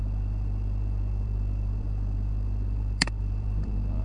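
Steady low electrical hum with a single sharp computer-mouse click a little over three seconds in.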